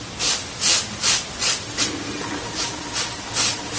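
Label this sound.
safety razor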